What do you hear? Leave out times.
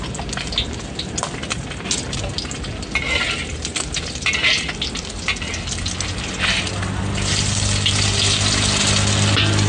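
Egg frying in hot oil in a large steel wok, sizzling, with a metal spatula scraping and clicking against the wok.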